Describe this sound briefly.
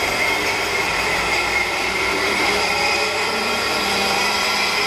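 KMEC tubular centrifuge running with a high-pitched machine whine made of several tones that rise slowly in pitch as the bowl speeds up.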